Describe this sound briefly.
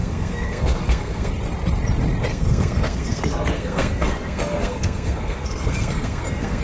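Passenger train coach running on the rails, heard from its open doorway: a steady low rumble with irregular sharp clacks of the wheels over rail joints.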